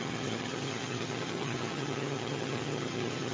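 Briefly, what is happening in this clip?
Bench drill press motor running steadily with an end mill in its chuck, milling a slot in an aluminium bar.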